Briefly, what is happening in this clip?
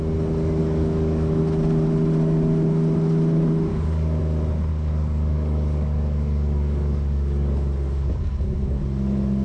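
1989 BMW E30 320i Touring's 2.0-litre M20 straight-six, heard through its Scorpion exhaust from the rear bumper.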